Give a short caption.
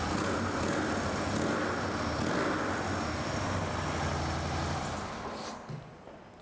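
2013 Harley-Davidson Ultra Limited's 103 cubic inch V-twin running steadily through its factory exhaust and slip-on mufflers, shortly after a cold start.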